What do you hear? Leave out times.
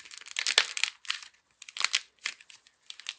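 Soft clay squeezed, kneaded and pulled apart in the hands, cracking and crinkling in bursts with short pauses.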